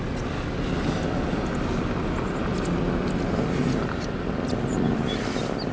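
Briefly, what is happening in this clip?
Steady low rumble of a car idling, heard from inside the cabin.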